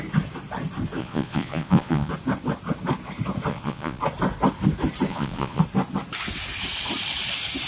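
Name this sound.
industrial machinery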